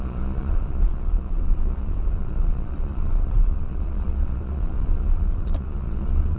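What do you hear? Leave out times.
A car driving, a steady low rumble of engine and road noise, with a few brief faint clicks.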